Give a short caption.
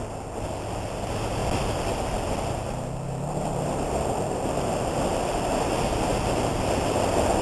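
Wind rushing over the camera microphone as a Subaru Forester XT is driven hard, swelling and easing with the car's speed. The car's turbocharged flat-four engine runs faintly underneath.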